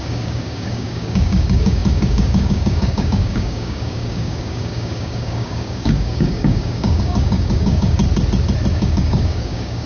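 Food frying in a pot of hot oil, a steady faint hiss underneath. Twice, a metal fork and then a slotted spatula clatter and scrape against the pot in rapid clicks as the food is stirred and turned, the first run starting about one and a half seconds in, the second about six seconds in.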